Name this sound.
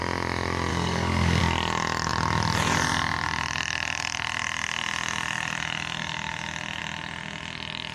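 vehicle engine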